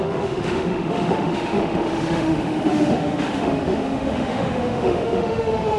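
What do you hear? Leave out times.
London Underground 1996 Stock train pulling into the platform and slowing, its motor whine falling steadily in pitch over the rumble of wheels on the rails.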